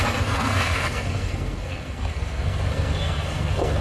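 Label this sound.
vehicle engine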